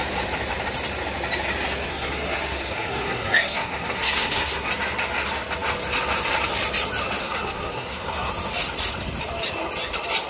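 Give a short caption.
Komatsu D30P crawler bulldozer working.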